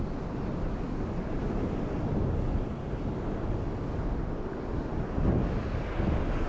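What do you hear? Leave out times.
Wind rushing across the microphone over ocean swell washing against the rocks. The sound is a steady, dense noise.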